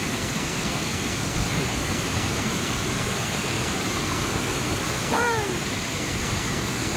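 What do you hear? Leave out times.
Steady rush of a waterfall's falling water.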